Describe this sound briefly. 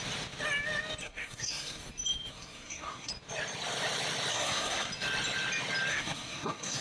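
An engine running steadily with a low hum.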